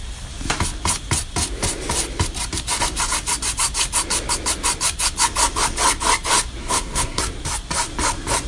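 Paintbrush scrubbing black paint back and forth onto a stretched canvas in quick, even strokes, several a second, starting about half a second in.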